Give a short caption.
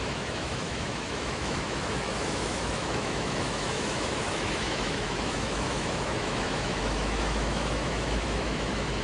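Heavy rain pouring down steadily onto wet paving and standing water, a dense even hiss.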